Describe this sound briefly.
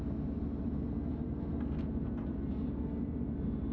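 Ponsse Buffalo forwarder's diesel engine running steadily with a constant hum, with a few brief knocks.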